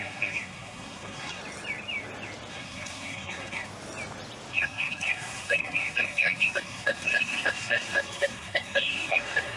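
A bird chirping over and over in short falling notes. From about four and a half seconds in, a Nokta Triple Score metal detector gives short repeated beeps, about three a second, as its coil sweeps back and forth over a buried target.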